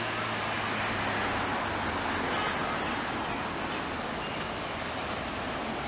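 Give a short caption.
Steady city street traffic: cars passing and a hybrid-electric transit bus running close by as it pulls away, with a low engine hum that comes and goes.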